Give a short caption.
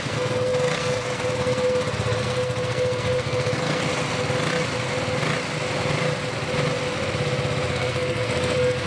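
KTM Duke 200's single-cylinder four-stroke engine idling steadily, its exhaust note heard close up.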